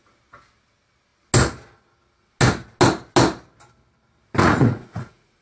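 Hammer blows knocking an alignment bolt out of a freshly glued, clamped plywood-and-2x4 wheel blank. There are about seven sharp strikes at uneven intervals, three in quick succession about two and a half seconds in, and a few lighter knocks near the end.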